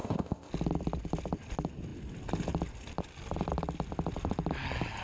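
Downhill mountain bike rattling over a loose, stony dirt trail: rapid, irregular clicks and knocks from the chain, frame and tyres striking stones, over a low rumble. Near the end a hiss of tyres sliding on gravel comes in as the bike slows.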